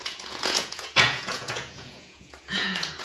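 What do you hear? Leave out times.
A deck of oracle cards being shuffled and handled: irregular clusters of short slaps and clicks, with pauses in between.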